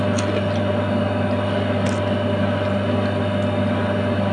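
Steady hum of a running household appliance, a low drone with a higher steady tone over it, with a couple of faint ticks.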